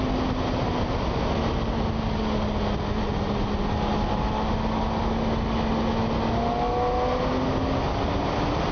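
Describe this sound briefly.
Yamaha YZF-R6 inline-four engine running under way.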